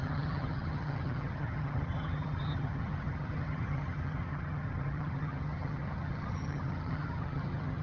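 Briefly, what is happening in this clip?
Steady low outdoor rumble.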